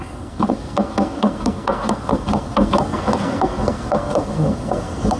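Small hard squeegee making quick, repeated clicks and taps against tint film on a plastic taillight, about four or five a second, as it is stroked across to push slip solution out from under the film.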